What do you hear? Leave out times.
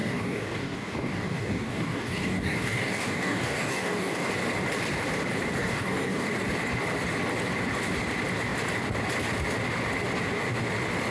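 Train running on the rails.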